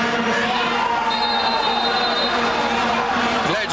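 Stadium crowd under the steady, droning hum of vuvuzelas, with a referee's whistle blown for about a second, a little over a second in.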